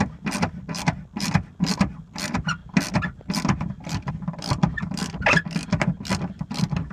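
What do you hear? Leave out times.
Hand ratchet wrench clicking in a steady run of quick clicks as its handle is swung back and forth, loosening a seatbelt buckle anchor bolt through a socket and extension.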